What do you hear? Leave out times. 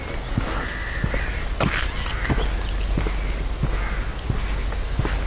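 Crows cawing in repeated bursts, over steady footsteps on grass and a low rumble on the microphone.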